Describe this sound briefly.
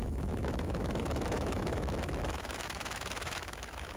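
Helicopter in flight heard from the cabin: a loud, steady low rumble of rotor and engine.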